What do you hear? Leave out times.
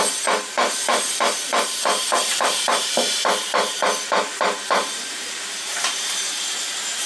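Quick, evenly spaced taps of a hand tool on ceramic wall tile, as in trimming or setting a tile by hand. There are two runs.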